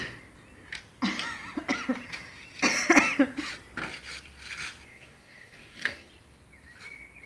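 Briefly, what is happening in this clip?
A clear plastic packet crinkling and rustling in irregular bursts as a Tibetan terrier drags and shakes it about on grass, with a few brief pitched sounds mixed in.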